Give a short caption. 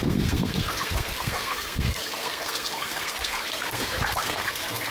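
Water falling and trickling from a decorative cement-rock waterfall and a small fountain jet into a basin, a steady splashing patter.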